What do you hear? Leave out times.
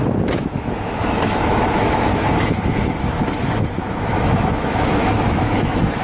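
Passenger coaches of a departing train rolling past at low speed: a steady rumble and hum with wheel noise on the rails.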